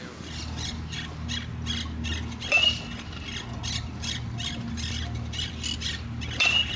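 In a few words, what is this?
baseball bat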